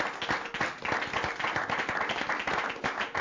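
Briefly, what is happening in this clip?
A small audience applauding, many hands clapping steadily.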